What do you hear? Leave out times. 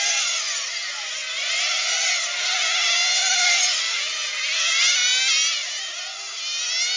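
Several 1/10-scale nitro touring cars racing, their small two-stroke glow engines running at high revs in a high-pitched whine. The pitch climbs again and again as the cars accelerate out of corners and drops as they lift off, with several engines overlapping.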